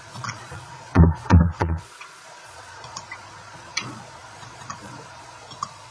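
Computer keyboard and mouse clicks: three loud knocks close together about a second in, then a few faint single clicks, over a steady low hum.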